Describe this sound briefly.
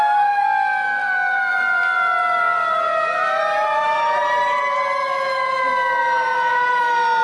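Several fire engine sirens sounding at once: wails rising and falling in slow arcs, layered over long tones that slowly fall in pitch.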